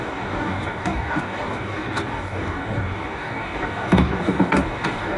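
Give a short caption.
Sharp plastic knocks and clicks from a handheld multimeter being set down and its test leads handled.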